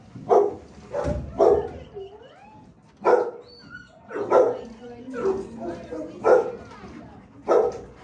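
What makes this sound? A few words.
dog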